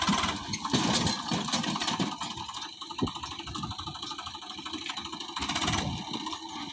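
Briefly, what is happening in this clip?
Swaraj 735 FE tractor's three-cylinder diesel engine running under load, revving up and easing off again several times as the tractor pushes into thick brush.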